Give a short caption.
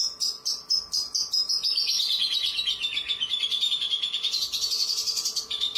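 Horsfield's bush lark (branjangan, Mirafra javanica) singing a long, unbroken chatter of very fast repeated high notes that swoop up and down in pitch.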